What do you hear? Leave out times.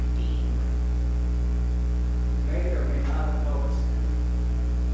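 Steady electrical mains hum running under the recording.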